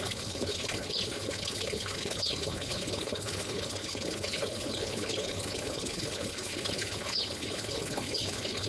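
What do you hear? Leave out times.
Steady running water.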